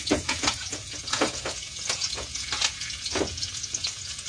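Chopped garlic sizzling in hot cooking oil in a wok, with repeated scrapes and clinks of a metal ladle stirring it against the pan.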